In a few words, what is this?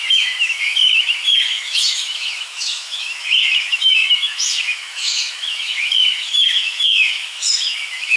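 bird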